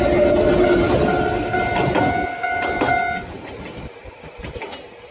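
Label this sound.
level crossing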